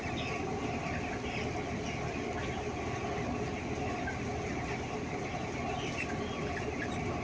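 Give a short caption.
A large flock of broiler chickens in a shed, many birds clucking and chirping at once in a constant chatter, over a steady machine hum.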